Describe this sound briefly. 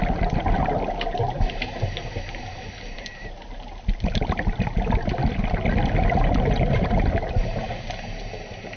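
Scuba diver breathing through a regulator underwater: a short hiss on each inhale.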